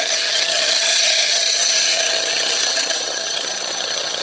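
A coarse wet sanding pad scraping against the rim of a glass bottle as it spins in a Roto-Rim sander on an electric motor, a steady hissing grind over the motor's quiet hum. The grind is loudest for the first couple of seconds, then eases a little.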